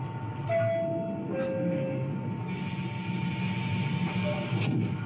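New York City subway car: a two-note descending door chime sounds about half a second in over the steady rumble of the train, and a hiss joins from about halfway. A thump comes near the end.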